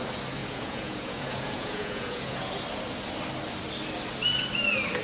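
Small birds chirping: a quick cluster of high chirps about three seconds in, then a short arched call a second later, over a steady low hum.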